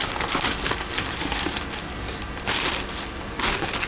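Thin plastic shopping bag rustling and crinkling as it is handled, with two louder crinkles about two and a half and three and a half seconds in.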